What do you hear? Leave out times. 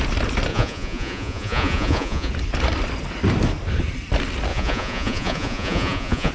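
Mountain bike ridden fast down a dirt trail: wind buffeting the microphone over tyres rolling on loose dirt, with frequent knocks and rattles from the bike over bumps.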